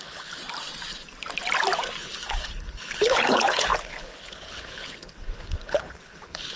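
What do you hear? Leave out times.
Water splashing and lapping beside a small fishing boat, in three or four short bursts.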